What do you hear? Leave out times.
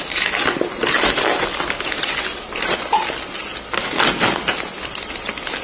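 Iceberg lettuce salad being tossed in a plastic bowl with a plastic salad fork.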